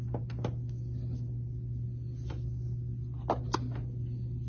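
Light clicks and taps of an Apple Watch Series 3 being handled against its magnetic charging puck, then two sharper knocks about three and a half seconds in as the watch is set down in its cardboard box tray. A steady low hum runs underneath.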